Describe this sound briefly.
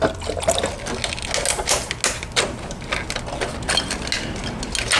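Clinks and knocks of motorcycle parts and hand tools being handled.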